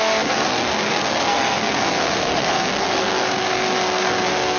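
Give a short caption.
Elan NP01 prototype race car's engine at full throttle, heard onboard.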